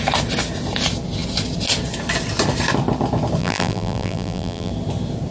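Small paper slips being handled and folded: light paper rustles and soft clicks, with one sharp click about one and a half seconds in, then quieter handling in the second half.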